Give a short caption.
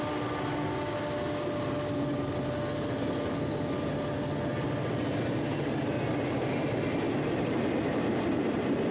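A freight train rolling past close by.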